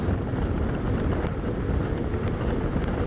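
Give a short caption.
Wind rushing over a handlebar-mounted camera's microphone as a bicycle coasts fast downhill: a steady, heavy rumbling rush.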